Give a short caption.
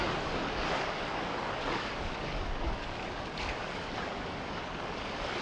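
Sea waves washing against a concrete tetrapod breakwater in a steady rush, with gusts of wind buffeting the microphone now and then.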